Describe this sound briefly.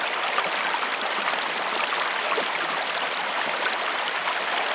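Steady flowing-water ambience like a running stream: an even rushing sound that does not change.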